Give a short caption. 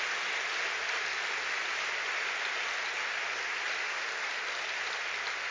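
Audience applauding steadily, a dense even clapping throughout.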